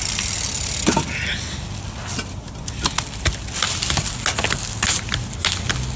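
Sharp slaps of hands patting a cinder-block wall, about half a dozen, one about half a second in and the rest coming every half second or so in the second half, as a BMX rider holds the bike up on its back wheel against the wall.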